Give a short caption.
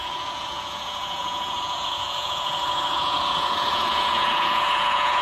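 Sound decoder in an N-scale Con-Cor Pioneer Zephyr model train playing its engine sound through a small onboard speaker while the model runs.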